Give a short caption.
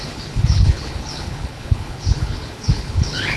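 A small bird chirping.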